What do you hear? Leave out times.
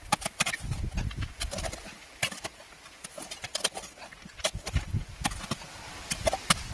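A metal spade digging into stony soil: the blade stabbing in and scraping and knocking against stones, a run of irregular sharp clicks with a few dull thumps.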